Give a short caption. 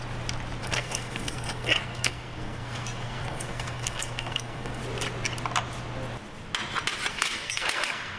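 Cordless power driver running in short spurts, backing bolts out of an engine's accessories, with clicks and clinks of metal tools and parts between the spurts.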